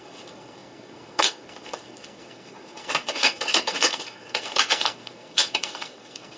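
Tarot cards being shuffled and dealt by hand: a sharp card snap about one and a half seconds in, a run of quick crisp card clicks in the middle, and another sharp snap near the end.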